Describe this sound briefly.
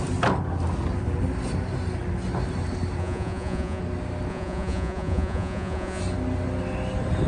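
Large Hitachi ZX670LC hydraulic excavator working: its diesel engine runs steadily under load.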